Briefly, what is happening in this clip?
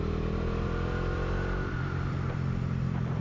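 Motorcycle engine heard from the rider's seat while riding, its pitch climbing under throttle and dropping back several times as the rider eases off and shifts gears, over a steady rush of wind and road noise.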